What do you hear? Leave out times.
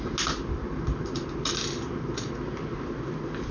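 Irregular small clicks and taps of a hex key and small screws being handled against the shell of a SABRE M20 toy foam-dart blaster, with a few soft low thumps of the blaster moved on the work mat.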